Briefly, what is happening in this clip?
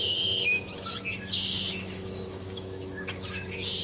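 A flock of small songbirds at a feeder, chirping and twittering over and over in quick short calls.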